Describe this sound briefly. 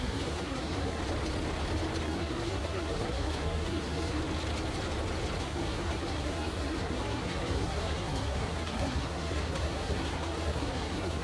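Tractor engine running steadily while pulling a New Holland 848 round baler that is picking up a windrow and forming a bale, the baler's mechanical clatter mixed with the engine hum.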